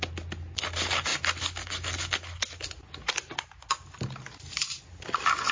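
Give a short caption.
Dry freeze-dried cat treat cubes rattling and scraping against a clear plastic storage canister as it is handled. The canister's snap-on lid closes with sharp clicks, and there are stretches of rustling from packaging and a paper label roll.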